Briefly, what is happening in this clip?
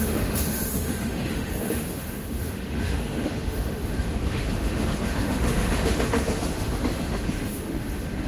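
Freight train of enclosed autorack cars rolling past close by: a steady rumble of steel wheels on rail.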